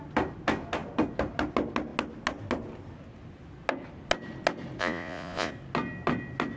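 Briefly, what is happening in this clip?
Hammering.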